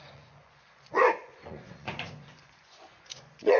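Boxer dog barking at a wheelbarrow: two short loud barks, about a second in and again near the end.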